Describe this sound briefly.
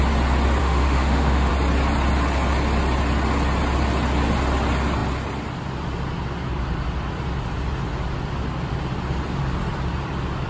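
Hojo Railway diesel railcar engines running with a steady low hum.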